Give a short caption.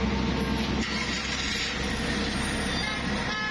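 Loud street traffic noise: a steady rumble of passing vehicles with a constant hum.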